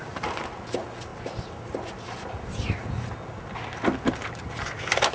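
Scattered footsteps and shuffling on outdoor paving as people move into place, over a faint low hum and faint background voices; a girl starts speaking at the very end.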